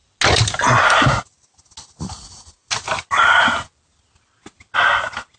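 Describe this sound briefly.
Plastic wiring-harness connectors on a car's steering column being unclipped and pulled apart by hand: a series of sharp clicks and snaps.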